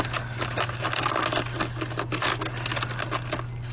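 Small metal bits and attachments clicking and rattling against a plastic rotary-tool case as a hand rummages through it, in quick, irregular clicks.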